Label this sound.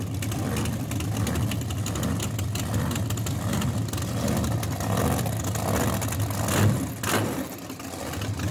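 car engine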